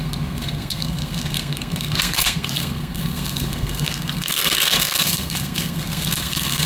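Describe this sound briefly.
Plastic wrapping on trading-card packaging crinkling and tearing.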